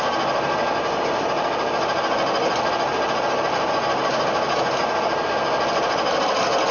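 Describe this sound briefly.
Tractor engine running under load while driving a Kobashi rotary tiller through soil: a steady, dense, rattling clatter of the tiller's blades churning the ground.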